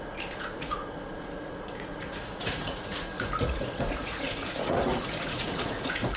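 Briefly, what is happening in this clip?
Batter being mixed by hand: a wire whisk beating in quick, regular strokes against a glass bowl, with sharp knocks and clinks of utensils on bowls.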